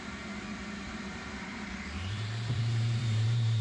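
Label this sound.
orbital sander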